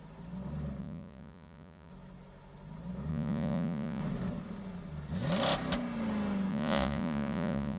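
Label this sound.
car engine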